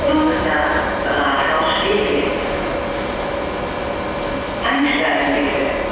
osloer str. - zwischenetage U8/U9
17.03.2009 18:45 u-bahnstation osloer str., linie u8 und u9, treppenbereich zwischen den bahnsteigen / subway station osloer str., platform between the lines u8 and u9